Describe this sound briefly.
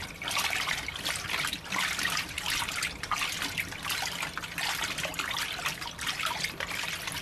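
Washing machine filling with water, the water splashing and trickling steadily into the drum, with a faint low hum underneath.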